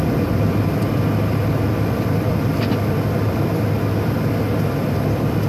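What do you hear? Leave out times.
Cabin noise of a jet airliner at takeoff power, a steady engine drone heard through the fuselage.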